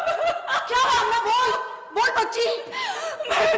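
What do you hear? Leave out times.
Women's excited cries and laughter.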